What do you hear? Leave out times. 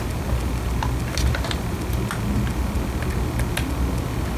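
A handful of faint, irregular small clicks from a hand tool working on the internal parts of a disassembled Yashica T4 camera, over near silence.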